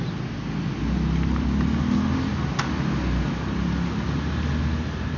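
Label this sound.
motor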